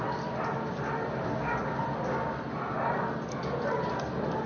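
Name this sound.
dogs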